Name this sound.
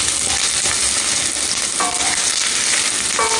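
frying food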